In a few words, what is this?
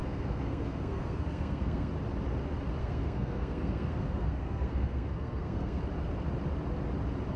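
tugboat engine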